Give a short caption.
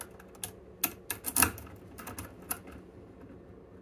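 Small steel lock-picking tools clicking and scraping against a lock cylinder held in a vise as a tension tool is fitted into the keyway: a quick run of light metallic clicks.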